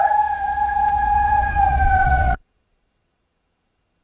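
A single long wolf howl that swoops up into a held note, sagging slowly in pitch, then cuts off suddenly about two and a half seconds in.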